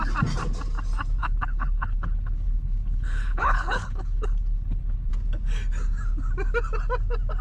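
A man laughing hard in several fits of quick, breathless laughter, over the steady low hum of the van's engine running inside the cab.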